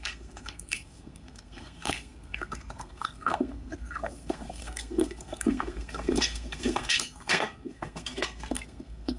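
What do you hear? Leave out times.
A kitchen knife blade scraping and clicking against a water-soaked black bar, in many short scratchy strokes, with splashes and drips from the bowl of water it is held over.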